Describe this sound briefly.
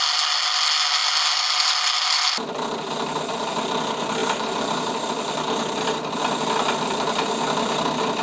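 Drill press spinning a brush wheel while the metal chuck and shaft of a vintage carpenter's brace are held against it, a steady scrubbing noise as grime and rust are cleaned off.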